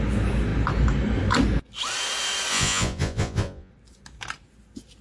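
Cordless drill-driver running, driving in the self-tapping screws that hold a mobility scooter wheel's decorative trim cover. It runs steadily, stops abruptly about one and a half seconds in, and then makes a second short run with a rising whine. A few sharp clicks follow.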